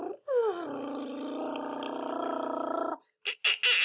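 A person's voice making a long, fluttering "brrrm" engine noise for a toy truck being pushed along, breaking briefly and starting again with a falling glide, held for about three seconds. Near the end come a few short, high, wavering vocal sounds.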